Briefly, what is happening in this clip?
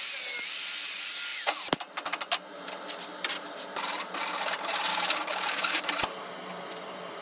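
Bosch angle grinder with a cut-off disc cutting through a steel rod.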